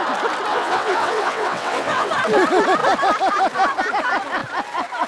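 Studio audience laughing, many voices overlapping, with some clapping mixed in.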